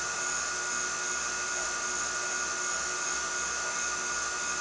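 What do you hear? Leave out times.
Electric fan running: a steady, somewhat noisy hum made of several held tones, with a thin high whine above it.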